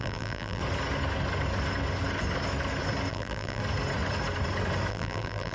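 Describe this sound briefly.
Truck-mounted borewell drilling rig running under load while drilling, a loud, steady mechanical drone.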